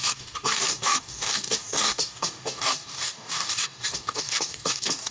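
Steel pointed trowel scraping and smoothing wet cement mortar against the chipped base of a ceramic toilet bowl and the concrete floor, in quick, irregular strokes. A low steady hum comes in near the end.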